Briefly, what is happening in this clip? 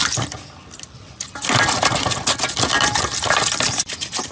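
Stiff-bristled paint brush scrubbing dirty plastic saw housing parts in a basin of soapy water, with irregular scratchy strokes and water sloshing.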